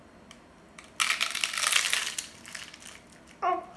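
A bite into a corn-tortilla taco: a loud crunch comes in sharply about a second in and fades over the next two seconds. A short vocal sound follows near the end.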